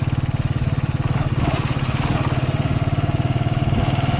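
Small fuel-injected commuter motorcycle engine running steadily while riding along at an even speed, with a constant pulsing engine note.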